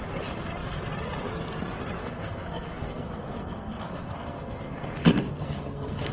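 Cross RC Emo X3 scale rock crawler climbing a rock pile: its small electric motor and geared drivetrain whining and changing pitch as the throttle is worked, with a sharp knock against the rock about five seconds in.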